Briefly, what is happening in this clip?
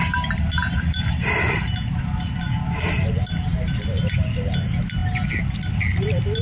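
Small metal bell on a water buffalo's collar clinking irregularly as the animal moves its head, with a few louder short bursts, over a steady low rumble.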